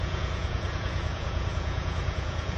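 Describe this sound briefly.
Steady hiss of falling rain over a continuous low rumble, with no breaks or changes.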